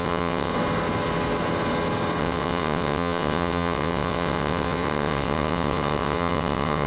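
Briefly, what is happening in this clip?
Motorboat engine running steadily under way, a constant hum of several pitches over an even rush of water.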